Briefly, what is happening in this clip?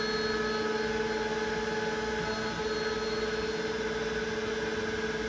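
Makita trim router spinning at high speed as the spindle of a homemade CNC machine, its bit milling pockets into a board: a steady whine.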